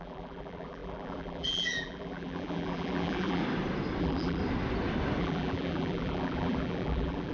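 Electric commuter train pulling into the station, its rumble building to a loud, steady level from about two and a half seconds in. A brief high whistle sounds about two seconds in.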